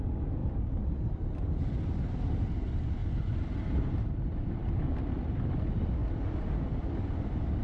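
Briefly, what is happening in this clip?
Steady low rumble of wind buffeting the microphone of a camera riding on a moving bike.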